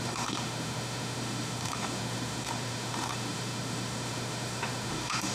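About eight faint, scattered clicks of computer keys and controls as a web page is scrolled, the sharpest near the end, over a low steady hum.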